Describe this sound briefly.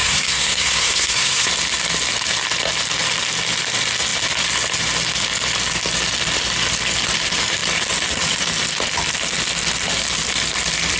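Chicken pieces frying in hot olive oil in a pan: a steady sizzle with scattered small pops and crackles, as the outside browns and crisps.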